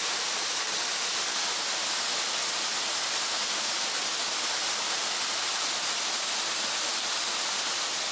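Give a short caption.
Steady rush of a waterfall and of water cascading over rocks in a mountain stream.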